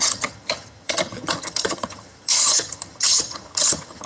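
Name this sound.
ratchet wrench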